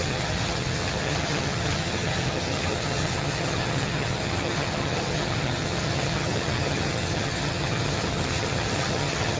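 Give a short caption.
Case IH Optum 300 tractor running steadily under load, driving a set of Krone triple disc mowers as it cuts alfalfa. A low, even drone with a layer of steady higher mechanical hum from the mowers.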